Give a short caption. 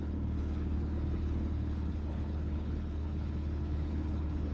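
Cessna's piston engine and propeller running steadily, heard from inside the cabin, through a takeoff from a grass field and into the climb.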